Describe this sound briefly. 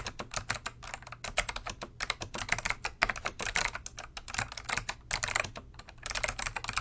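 Typing on a Dell AT101 keyboard with click-modded Alps SKCM Black switches: a dense, fast run of clicky keystrokes broken by short pauses.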